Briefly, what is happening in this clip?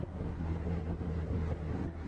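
Suzuki Hayabusa's inline-four engine running at steady cruising speed, a constant low drone, with wind rushing over the microphone as the motorcycle rides down a wet road.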